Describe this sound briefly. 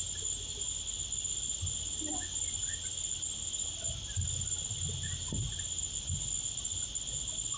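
Steady, high-pitched insect chorus that swells gradually louder, with a few short bird chirps scattered over it.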